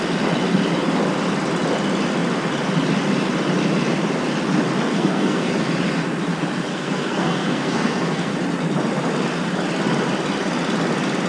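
A kitten purring steadily, a continuous rumble with no breaks: the sign of a relaxed, contented cat.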